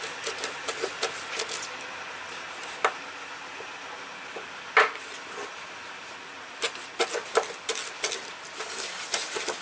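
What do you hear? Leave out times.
Kitchen knife chopping on a wooden cutting board, with irregular sharp knocks in clusters as searobin skin is cut into thin strips.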